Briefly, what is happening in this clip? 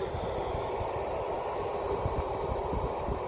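Steady hiss of an FM ham radio receiver with the squelch open and no signal coming in, under low, uneven wind buffeting on the microphone.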